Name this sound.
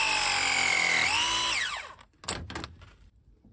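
drill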